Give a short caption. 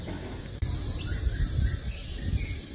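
Outdoor ambience: a steady high insect drone with a few faint bird chirps, and gusts of wind rumbling on the microphone.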